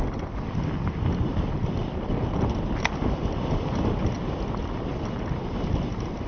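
Wind buffeting the microphone of a mountain biker's action camera, over the rumble and rattle of the bike rolling down a dirt singletrack. A single sharp click about two and a half seconds in.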